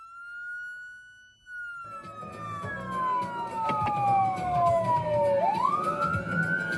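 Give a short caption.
Fire engine siren wailing.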